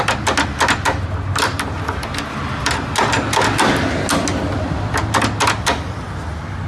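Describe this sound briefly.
Metal clicks and clacks of a screwdriver and the parts of an old Weiser key-in-knob handleset being worked as the lock is refitted to a door. Scattered single clicks, with two dense runs of rapid clicking.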